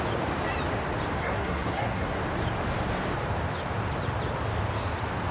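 Canada goose goslings peeping, many faint short high notes over a steady rushing background noise, with one short, louder, pitched goose call about a second in.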